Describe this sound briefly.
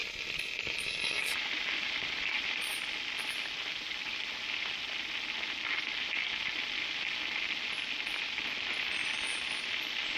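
Chicken drumsticks sizzling steadily as they fry in oil in a small frying pan on a wood-chip camp stove, with scattered small pops; the meat is browned golden and nearly done.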